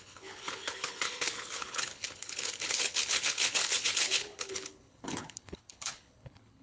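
Plastic spice packet crinkling and rustling in rapid clicks as dabeli masala is shaken out of it onto mashed potatoes, then two short knocks near the end.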